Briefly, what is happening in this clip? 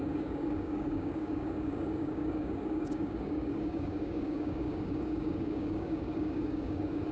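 Electric kettle boiling hard: a steady rushing noise with a constant hum underneath.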